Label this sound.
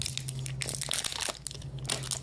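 foil wrapper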